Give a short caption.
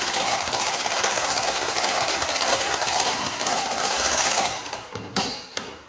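Electric hand mixer running with its beaters in a glass bowl of cream cheese batter, a steady whirring rattle.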